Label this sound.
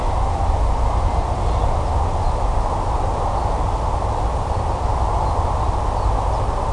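background noise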